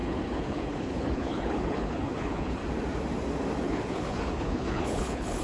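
New York City subway trains in an underground station: a steady, loud rumble from a train standing at the platform and another moving in on the far track.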